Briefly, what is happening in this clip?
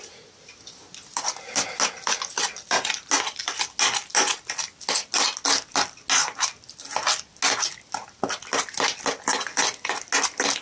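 A metal spoon clinking and scraping against an enamel bowl as a thick mix of cottage cheese, eggs and sugar is beaten by hand.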